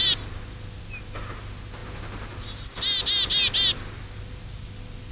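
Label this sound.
bird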